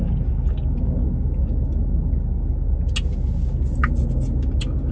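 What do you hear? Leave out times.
A steady low rumble, with a few faint clicks and mouth sounds of someone eating a bite of shell mac and cheese.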